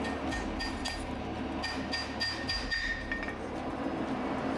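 Light hammer blows ringing on an anvil, a quick run of about three to four a second in the first half, while a mild steel staple's taper is re-straightened; a steady forge roar runs underneath.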